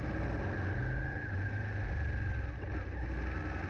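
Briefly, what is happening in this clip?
Ducati 959 Panigale's 955 cc Superquadro V-twin running at low road speed, heard from on the bike.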